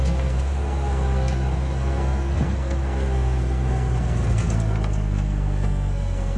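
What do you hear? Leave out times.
Bobcat 864 tracked skid steer's diesel engine running steadily while the machine is driven.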